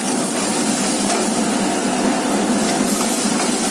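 Steady hiss of a high gas burner flame under a wok, with cumin, green chillies and curry leaves sizzling in hot oil: the tempering for dal fry.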